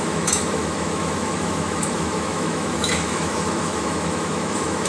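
Steady whooshing background noise with a low hum, as of a running appliance in the kitchen, with a few faint light clicks.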